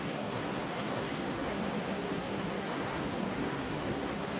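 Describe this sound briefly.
Whitewater rapids rushing: a steady, loud, unbroken wash of water noise.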